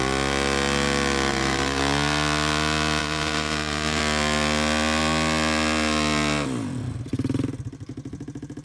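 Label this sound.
motorcycle engine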